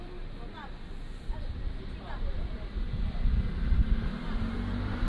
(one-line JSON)
{"title": "隘門村, Huxi Township - Ring road", "date": "2014-10-23 17:59:00", "description": "Ring road, Traffic Sound", "latitude": "23.56", "longitude": "119.64", "altitude": "26", "timezone": "Asia/Taipei"}